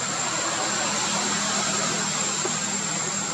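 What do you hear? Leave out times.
Steady outdoor background noise: a constant high-pitched whine over a faint low hum, with no distinct sounds standing out.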